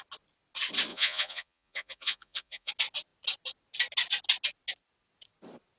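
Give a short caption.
Sprinkles being shaken out of a container onto iced cupcakes.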